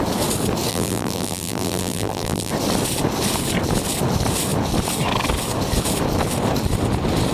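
A horse cantering, its hoofbeats heard close up from the saddle on a field track.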